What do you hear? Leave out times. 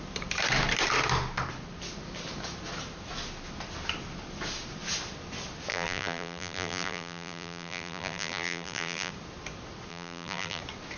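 Large plastic Mega Bloks building blocks clacking and clicking as they are handled and pressed together, in irregular clicks and knocks.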